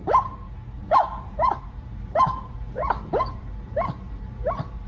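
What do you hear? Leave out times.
A sleeping dog barking and yipping in a dream.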